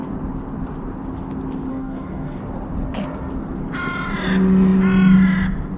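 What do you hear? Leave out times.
A crow cawing in two bouts of about five caws each.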